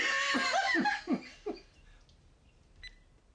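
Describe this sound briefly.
People laughing: a short high burst of laughter.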